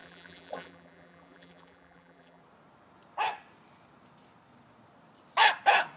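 Staffordshire bull terrier puppy barking in short bursts: a faint bark just under a second in, another about halfway through, then two loud barks in quick succession near the end.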